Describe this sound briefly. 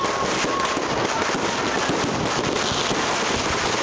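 Fireworks display: a dense, continuous crackling of many bursting shells, steady in loudness.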